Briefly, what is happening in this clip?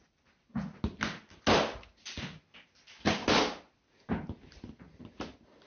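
A Gerber pocket knife slitting packing tape along the top of a cardboard box.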